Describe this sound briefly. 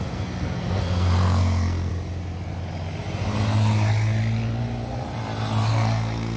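Motorcycle engine running at low speed through a cone slalom, the revs rising and falling with the throttle.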